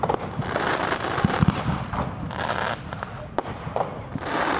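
Aerial fireworks going off: sharp bangs of shells bursting, the loudest one about a third of a second in and another about three and a half seconds in, with spells of dense crackling from crackle stars between them.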